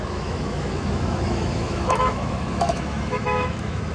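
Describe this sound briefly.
Roadside street noise.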